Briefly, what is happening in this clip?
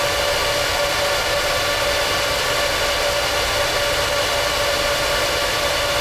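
Rack-mount server cooling fans running at full speed just after power-on, led by the disk shelf's stock fans, which are the loudest in the rack. A loud, steady whir with several steady whining tones on top.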